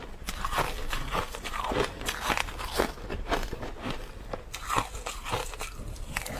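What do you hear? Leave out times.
Crushed ice being eaten close to the microphone.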